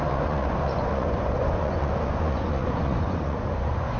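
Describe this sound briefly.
Steady outdoor background rumble and hum, with a few faint, short, high chirps of small birds. The storks themselves make no clear sound.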